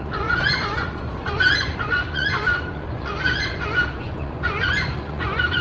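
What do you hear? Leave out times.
Green-barred woodpecker calling.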